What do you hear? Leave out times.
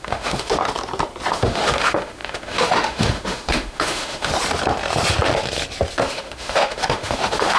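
Stiff paper and card packaging rustling and crinkling as it is unwrapped and handled, with many small taps and clicks.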